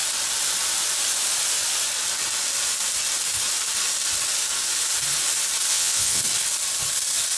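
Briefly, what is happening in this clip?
Sliced leeks sizzling steadily in fat in a pan while being stirred with a wooden spatula.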